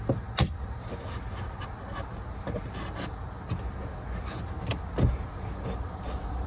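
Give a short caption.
Spring-loaded plastic clips of a 2022 Ford Super Duty dash-top tray popping loose as the tray is pried up with a cloth-wrapped screwdriver.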